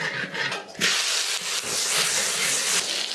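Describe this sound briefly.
A metal ladle clinks and knocks against a large iron wok a few times.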